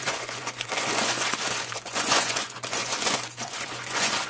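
Clear plastic bag crinkling as it is handled and pulled open, with small plastic packets of diamond-painting drills inside it.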